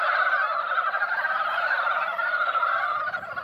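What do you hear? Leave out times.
A dense breeding chorus of many Korean brown frogs calling at once in a spawning pond, a steady, unbroken chatter of overlapping calls.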